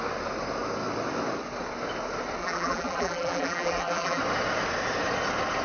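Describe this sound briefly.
Fire engine's diesel engine running as the truck pulls out and rolls forward, growing louder.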